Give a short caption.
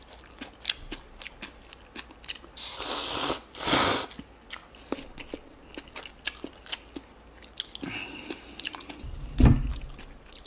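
Close-miked eating: wet chewing and crunching of kimchi, Spam and instant noodles, with many small mouth clicks.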